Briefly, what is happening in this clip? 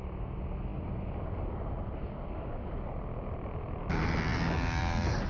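Sport motorcycle engine running under way at road speed, with heavy wind rush on the camera microphone.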